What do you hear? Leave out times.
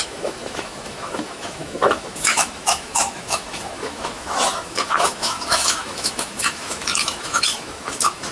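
Close chewing and wet mouth sounds of a person eating soft fried luchi bread and mutton curry, with irregular short clicks and smacks.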